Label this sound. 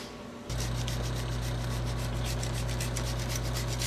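cheese grater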